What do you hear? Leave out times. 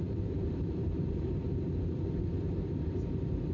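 Steady, loud cabin drone of a jet airliner descending: engine and airflow noise heard inside the cabin, deep and even, with a steady hum running through it.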